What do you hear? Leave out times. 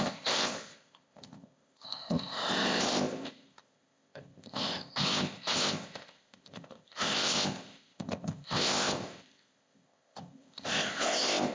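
Cordless impact driver running in a series of short bursts, with pauses between, as it drives home the bolts and nuts holding a power window regulator and motor inside a car door.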